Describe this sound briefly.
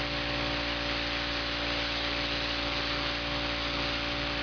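Pressure washer's engine running steadily under the hiss of the high-pressure spray, its pitch shifting abruptly several times.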